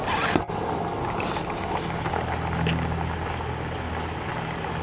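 A vehicle engine idling with a steady low hum, setting in about one and a half seconds in, under faint scattered ticks. A single sharp knock comes just under half a second in.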